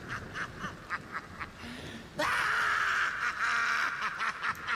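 Rapid cackling laughter in quick pulses, growing suddenly louder about two and a half seconds in.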